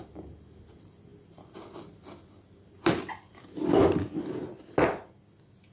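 A cardboard box being handled and opened: a few faint clicks, then sharp knocks and a louder scrape between about three and five seconds in, and a burst of papery rustling and tearing near the end, as the seal is broken.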